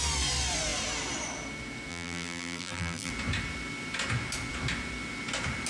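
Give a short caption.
1996 Eurotech 420-SLL CNC lathe: the spindle runs with a steady whine.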